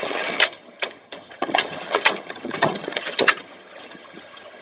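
A large fish being moved across an aluminium boat's checker-plate deck, giving a run of irregular sharp knocks and slaps for about three seconds before it settles.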